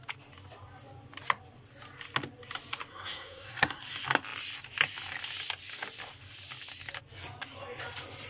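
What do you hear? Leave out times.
Irregular clicks and light taps of a laptop's aluminium bottom cover being set back over the base and pressed down by hand, over a steady low hum.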